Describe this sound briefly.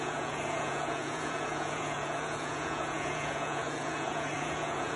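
Handheld electric hot-air blower running steadily, a continuous rushing of air over a low motor hum, as it dries freshly applied chalk paste.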